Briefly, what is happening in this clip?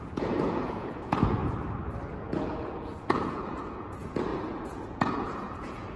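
Tennis balls being struck by rackets and bouncing on the court during a rally.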